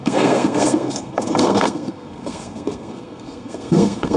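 Sealed metal card tins handled out of a cardboard case: rubbing and scraping against the cardboard for the first couple of seconds, then a knock about four seconds in as a tin is set down on the stack, with a few light clicks after.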